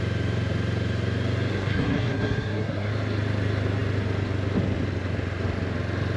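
Honda CB500X motorcycle's parallel-twin engine running steadily while riding, over a steady rush of wind and road noise.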